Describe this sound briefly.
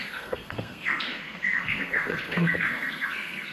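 Superb lyrebird singing its mimicry, running through a string of other birds' calls: a quick series of falling whistles.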